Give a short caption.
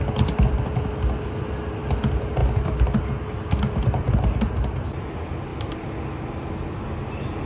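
Typing on a laptop keyboard.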